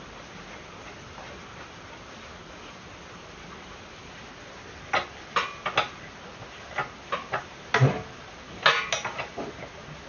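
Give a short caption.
Metal engine parts clinking and knocking as they are handled and fitted to an engine block during assembly.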